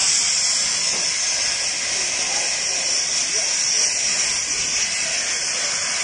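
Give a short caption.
Oxy-acetylene cutting torch hissing steadily as its flame cuts through a steel pipe.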